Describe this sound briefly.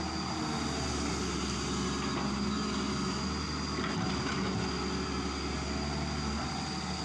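Doosan DX225LC crawler excavator's diesel engine running steadily as it digs, with a low drone and a steady high whine.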